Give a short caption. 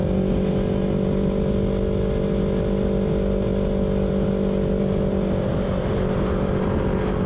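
2016 Yamaha R3's parallel-twin engine running as the bike is ridden.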